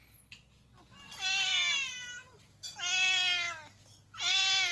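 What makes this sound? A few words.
cat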